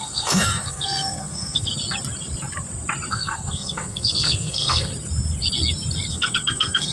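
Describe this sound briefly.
Outdoor chorus of birds and insects chirping and trilling, over a steady high insect buzz.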